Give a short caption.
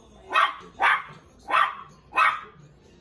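Cairn Terrier puppy barking at its own reflection in a mirror.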